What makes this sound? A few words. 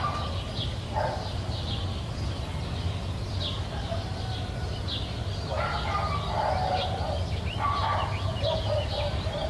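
rooster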